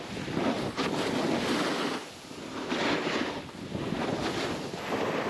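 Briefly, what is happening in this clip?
Snowboards sliding and scraping over slushy spring snow, the noise rising and falling in swells as the riders turn, with wind rushing over the microphone.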